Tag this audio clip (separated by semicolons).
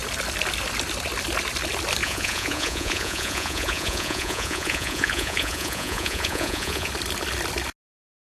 fountain; water; field-recording